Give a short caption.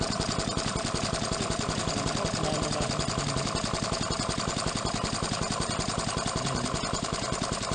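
Miniature home-built single-cylinder four-stroke stationary engine running at a steady, rapid, even beat of firing strokes.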